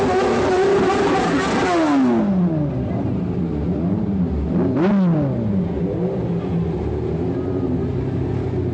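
Motorcycle engine revved hard, held high and then dropping away, with another sharp rev about five seconds in, over crowd voices.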